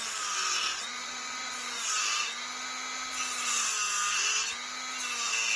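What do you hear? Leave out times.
Handheld rotary tool grinding into a coconut shell.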